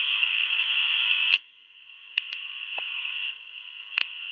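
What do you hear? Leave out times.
Steady receiver hiss from the Karat-M radio's loudspeaker under a faint low hum, with a few sharp clicks.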